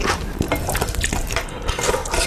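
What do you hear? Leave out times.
Close-miked eating sounds: wet chewing and smacking of spicy stir-fried instant noodles and a runny fried egg.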